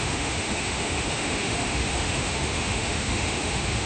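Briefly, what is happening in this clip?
Large waterfall crashing onto rocks: a loud, steady rush of falling water with a deep rumble underneath.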